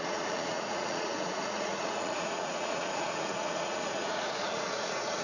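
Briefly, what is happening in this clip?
A few light clicks.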